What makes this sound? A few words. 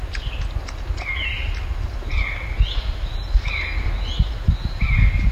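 animal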